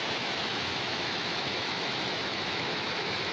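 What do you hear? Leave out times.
Steady rush of white water from a rocky stream's cascade pouring over smooth rock slabs.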